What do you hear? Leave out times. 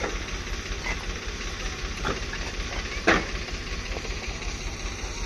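Fired clay bricks clinking and knocking against each other as they are handled and stacked, in scattered sharp clacks.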